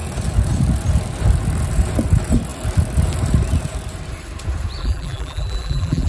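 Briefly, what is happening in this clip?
Riding noise from a gravel bike on a concrete path, heard from a camera mounted on the bike.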